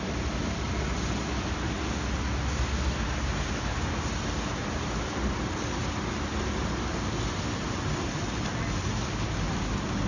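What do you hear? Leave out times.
Kärcher CBC rollover car wash in its brush stage.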